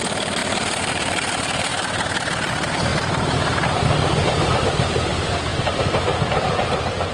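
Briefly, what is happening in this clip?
BR Class 24 diesel locomotive D5061, with its Sulzer six-cylinder engine, working as it hauls a passenger train past, growing louder as it draws near.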